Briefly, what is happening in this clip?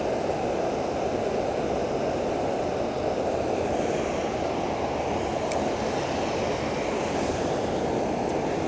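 Creek water pouring over a low concrete dam: a steady rushing.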